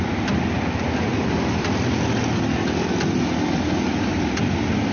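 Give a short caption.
Steady road noise of passing cars and motorbikes with a low rumble, heard from a moving bicycle, and a few sharp clicks scattered through it.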